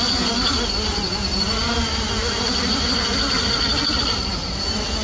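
GEPRC EF10 10-inch FPV quadcopter's motors and propellers buzzing in a hover, the pitch wavering up and down as the drone hovers unsteadily and vibrates with no payload; the fliers suspect a sticking motor bearing.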